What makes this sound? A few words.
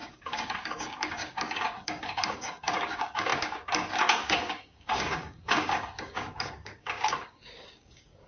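ratchet wrench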